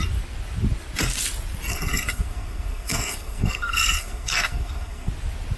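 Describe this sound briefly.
Hard stones clinking and knocking together in about five sharp, separate strikes, some ringing briefly.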